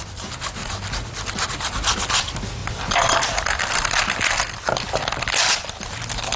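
Baking parchment paper rustling and crinkling as it is pulled off the roll and creased and torn by hand, in irregular strokes that grow louder in the second half.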